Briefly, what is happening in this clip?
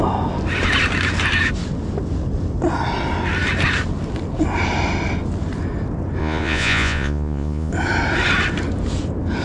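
A person breathing hard.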